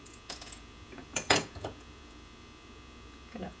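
Small metal clicks and taps of chain nose pliers handling a small piece of bent sheet metal: a few sharp clicks in the first two seconds, the loudest about one and a half seconds in.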